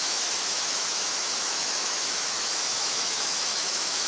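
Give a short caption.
Steady high-pitched chorus of insects.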